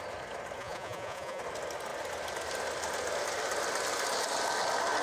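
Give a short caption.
Gauge 1 model coal train, an 8F locomotive with loaded wagons, rolling along the track with a fast clicking of wheels over the rails. It grows steadily louder as the train comes close and the wagons pass by.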